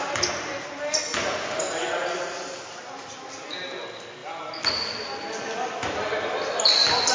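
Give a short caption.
Basketball bouncing on a hardwood court as it is dribbled, echoing in a large hall, with voices calling out throughout.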